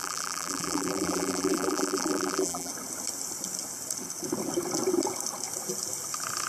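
Underwater sound of a scuba diver's exhaled bubbles gurgling in two bursts, one about half a second in and another about four seconds in, over a steady fine crackle of clicks.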